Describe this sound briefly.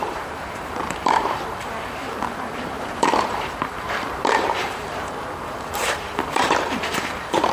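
Tennis ball bounced on a clay court and struck with a racket during serve practice.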